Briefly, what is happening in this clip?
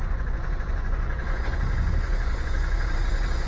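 Diesel engine of a pile-driving rig running steadily while a precast concrete pile is hoisted.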